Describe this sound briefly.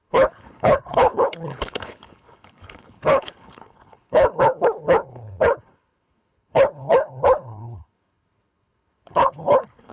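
A young hunting dog barking hard at close range, right at the microphone it carries, in quick runs of several barks with short pauses between: bay barking at a moose cow and calf.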